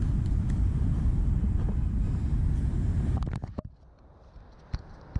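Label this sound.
wind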